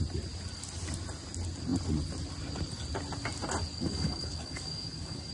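Wood fire crackling in a campfire grill, with scattered faint clicks and a few soft knocks, over a steady high insect trill.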